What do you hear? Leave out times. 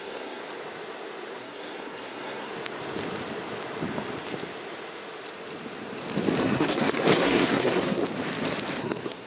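Blizzard wind blowing steadily.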